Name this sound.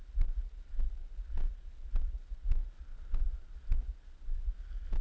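thumps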